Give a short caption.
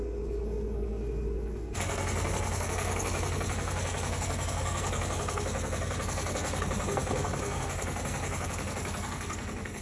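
An engine running steadily at idle, a constant mechanical hum.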